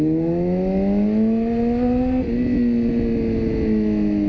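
BMW S1000RR's inline-four engine pulling through a gear with the revs rising, then a short break about halfway as it shifts up, after which the revs slowly fall as the throttle eases off.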